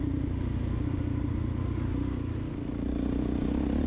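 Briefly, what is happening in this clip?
Single-cylinder off-road engine running while riding over rough ground, its pitch rising and falling with the throttle throughout.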